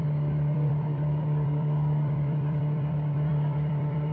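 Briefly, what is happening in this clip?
A motorboat's engine running steadily, a constant low drone that holds one pitch.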